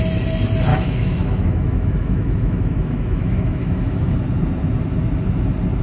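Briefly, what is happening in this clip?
EP20 electric locomotive moving slowly up to the passenger coaches with a steady low rumble.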